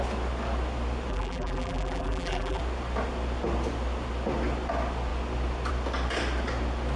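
Scattered light metallic clinks and knocks of hands and tools working on parts in a car's engine bay, over a steady low hum.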